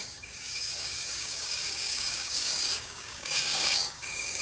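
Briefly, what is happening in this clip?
Aurora Vibrator HO slot cars running on the track, their vibrating-reed drives making a loud, rasping mechanical buzz.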